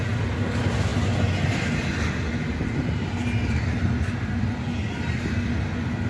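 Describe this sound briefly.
Freight train of container-carrying well cars rolling past at close range: a steady rumble of steel wheels on the rails.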